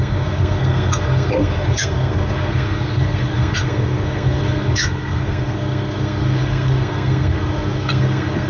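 Newly hatched blue-eyed cockatoo chick giving thin, high squeaks that drop sharply in pitch, about five of them spaced a second or more apart, over a steady low mechanical hum.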